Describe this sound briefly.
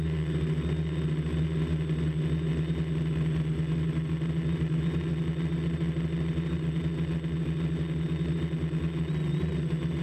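Quadcopter's electric motors and propellers running with a steady, loud buzzing hum, heard close up from a camera mounted on the aircraft.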